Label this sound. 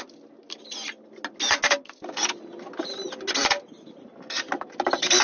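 impact driver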